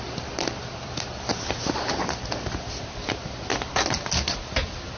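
A kitten batting a small plastic clothespin around on towels and tatami: irregular clicks and scuffs, with a quick cluster of them about four seconds in.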